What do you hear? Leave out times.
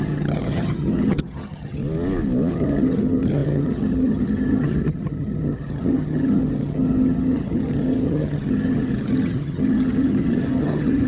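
Yamaha YZ250X two-stroke dirt bike engine being ridden hard on a trail, revving up and dropping back over and over as the throttle is worked.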